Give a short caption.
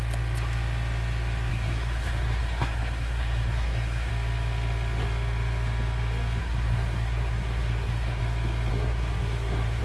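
Steady low electrical hum with a faint hiss, and a few faint soft clicks scattered through it.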